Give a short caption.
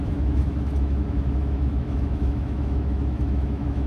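Scania OmniCity single-decker bus heard from inside the passenger saloon: a steady low diesel engine rumble with drivetrain noise as it runs along.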